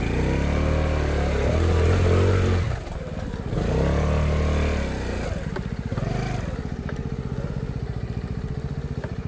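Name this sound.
scooter engine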